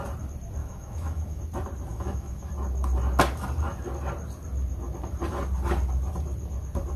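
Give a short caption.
Small clicks and light rubbing of metal screws and a hard plastic pen handle being turned and fitted by hand, scattered irregularly over a low steady hum.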